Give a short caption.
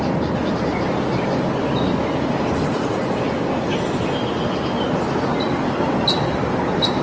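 Birds chirping and calling repeatedly in short high notes over a steady background hiss.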